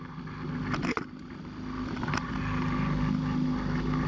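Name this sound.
lawn mower engine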